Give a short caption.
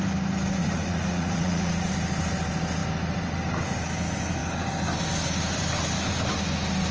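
Hydraulic excavator diesel engines running under working load. First a Hitachi Zaxis runs steadily with a couple of sharp metal clanks.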